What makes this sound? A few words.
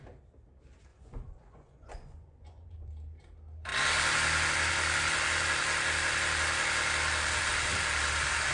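air compressor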